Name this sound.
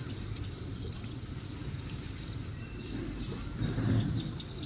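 insects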